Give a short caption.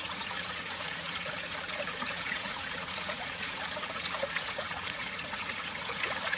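Small garden waterfall: water trickling and splashing steadily over stacked stones into a backyard pond.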